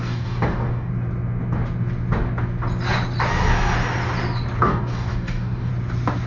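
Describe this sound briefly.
Cordless drill driving self-tapping screws into an aluminium garage door in short runs.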